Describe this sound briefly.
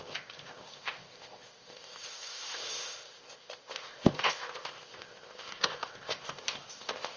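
Craft paper crinkling and rustling as it is folded and creased by hand around a paperboard slipcase.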